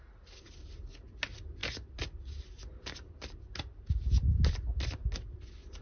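A tarot deck being shuffled by hand: a run of quick, sharp card snaps and riffles starting about half a second in, with some dull thuds around the middle.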